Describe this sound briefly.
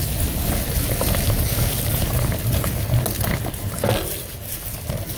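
Mountain bike riding a dirt trail covered in dry leaves: tyres rolling over leaves and ground with a steady rumble of wind on the microphone, and scattered knocks and rattles from the bike over bumps.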